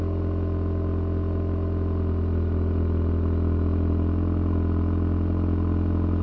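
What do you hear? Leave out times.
VW Golf 7 GTI TCR's 2.0-litre turbocharged four-cylinder cold-starting, heard at the tailpipe.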